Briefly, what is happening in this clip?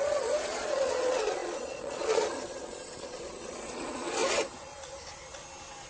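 Electric motor and gearbox of a scale RC crawler whining, the pitch rising and falling as the throttle is worked, with scattered scrapes and clicks of the tyres on rock and mud.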